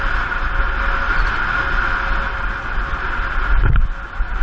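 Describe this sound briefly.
Wind rushing over the microphone of a bicycle-mounted action camera at speed, with a steady whine underneath.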